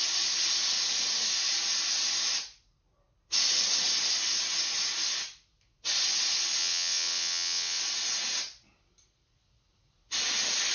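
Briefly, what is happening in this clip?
Compressed air hissing in four long blasts.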